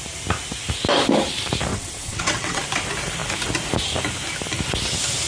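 Flour sifted from a plastic sieve into cake batter, with scattered taps and knocks of the sieve, the loudest just over half a second in. Then a wire whisk stirs the batter, with a few sharp clicks against the ceramic bowl.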